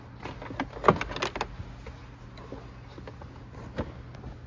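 A handful of sharp clicks and knocks from parts and tools being handled during trim work inside a car, in a cluster about a second in, with the loudest there, and one more near the end, over a steady low hum.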